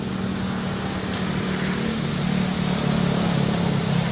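A motor vehicle's engine running steadily, its hum slowly growing louder as it draws closer.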